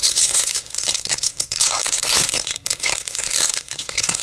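Foil booster-pack wrapper crinkling in the hand and being torn open, a dense run of crackles with the sharpest burst about halfway through.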